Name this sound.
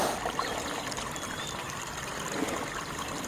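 running water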